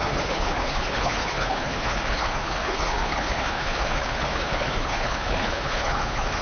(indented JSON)
{
  "title": "Utena, Lithuania, underbridge study in two parts",
  "date": "2018-07-19 19:40:00",
  "description": "investigating my little town's bridges. the recording is two aural parts mix. the first part - audible evening soundscape under the bridge. the second part - probably fictitious aural scape received from normally unaudible sources with the help of contact microphones anf electromagnetic antenna",
  "latitude": "55.50",
  "longitude": "25.60",
  "altitude": "106",
  "timezone": "Europe/Vilnius"
}